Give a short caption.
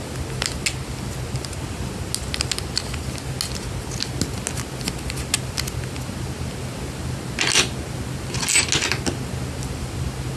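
Small plastic makeup tubes clicking and tapping against each other as they are handled.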